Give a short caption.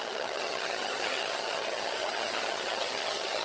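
A wok's gas burner gives a steady rushing noise while food sizzles in the wok and a metal ladle stirs it, with a few light clinks of ladle on wok.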